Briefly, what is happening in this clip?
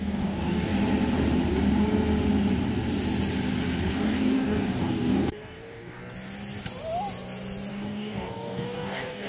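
V8 Supercar engine running steadily at low revs.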